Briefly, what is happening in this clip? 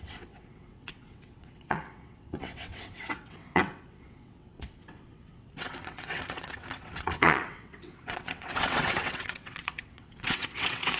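A knife cutting raw chicken leg quarters on a plastic cutting board: irregular taps and knocks of the blade and meat on the board, with short scraping and rustling stretches.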